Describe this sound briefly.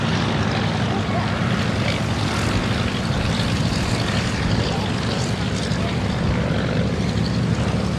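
Radial engines of Douglas DC-3/C-47 Dakotas taxiing past one after another, a steady, deep propeller drone.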